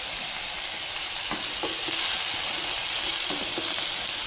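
Cut vegetables sizzling in coconut oil in a pan, a steady hiss, while a wooden spoon stirs them with a few light knocks against the pan.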